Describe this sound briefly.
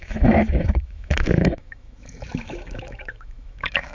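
Water splashing in several loud irregular bursts in shallow river water as a caught steelhead is handled at the bank, over a steady low rumble.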